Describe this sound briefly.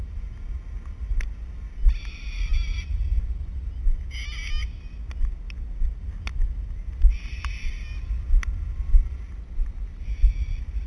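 Wind buffeting the microphone as a steady low rumble.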